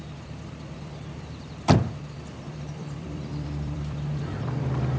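A car door slams shut about one and a half seconds in. A low, steady hum then sets in and swells.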